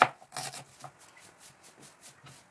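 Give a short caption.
Kitchen knife chopping on a plastic cutting board.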